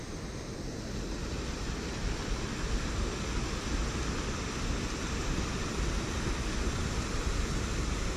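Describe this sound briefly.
Small mountain creek running over boulders and little cascades, a steady rush of water, with wind buffeting the microphone.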